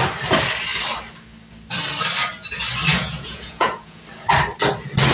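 A glass baking dish being put into an electric oven: scraping and rattling from the dish, oven rack and door, then a few sharp clanks near the end as the door is shut.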